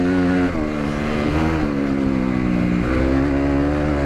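Dirt bike engine running hard under the rider, its pitch falling and climbing again several times with the throttle, on a clutch the rider says is slipping all lap.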